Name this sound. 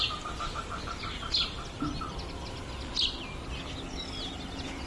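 songbird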